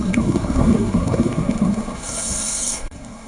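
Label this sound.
scuba regulator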